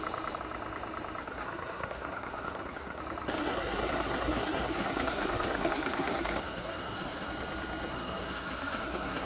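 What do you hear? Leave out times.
Air Venturi Nomad 2 portable high-pressure compressor running on 12-volt power, pumping steadily as it charges a PCP air rifle. Its level jumps abruptly up or down a few times.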